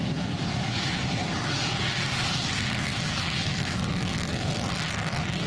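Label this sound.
jet engine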